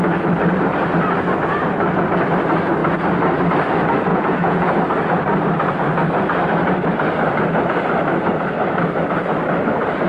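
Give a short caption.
Steam train running: a dense, steady rumble and roar with no distinct beats.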